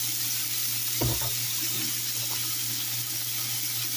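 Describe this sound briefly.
Beef steak pieces sizzling in butter in a frying pan, stirred and turned with a wooden spoon that scrapes and taps the pan now and then.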